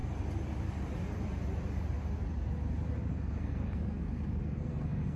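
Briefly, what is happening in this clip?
Honda CRF250 Rally's single-cylinder 250 cc engine idling steadily through a Yoshimura aftermarket exhaust.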